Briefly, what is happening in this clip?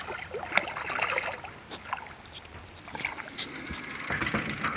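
Water splashing with knocks and rustling as a hooked fish is brought up and landed, in two bouts.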